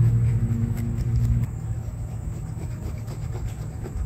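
Fresh Parmesan cheese being grated on a microplane rasp grater over a pizza: soft, repeated rasping strokes. A low steady hum stops about one and a half seconds in.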